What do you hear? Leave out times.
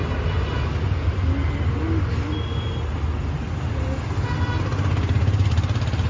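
Road traffic running steadily, with several short vehicle horn toots.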